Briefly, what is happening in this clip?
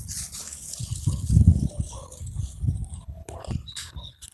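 A long pole scraped and dragged through loose soil and dry leaf litter to open a sowing row.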